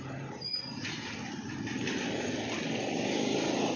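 Street traffic noise: a passing vehicle swells over a few seconds and then cuts off suddenly near the end.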